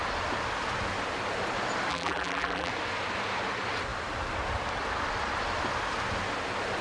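Steady outdoor traffic noise as cars drive past, with an uneven low rumble of wind on the microphone.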